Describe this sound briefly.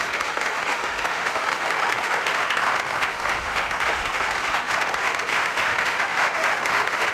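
Audience applauding.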